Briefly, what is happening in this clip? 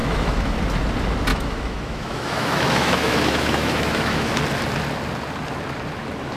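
An off-road SUV driving on a dirt track: a steady rumble of engine and tyres, with wind buffeting the microphone.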